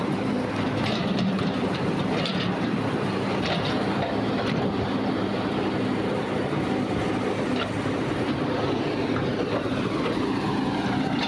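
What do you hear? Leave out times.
Heavy diesel machinery running steadily: a dump truck and a Hitachi hydraulic excavator, with scattered clanks and knocks.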